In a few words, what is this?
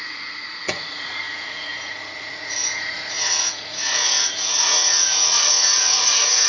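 threading machine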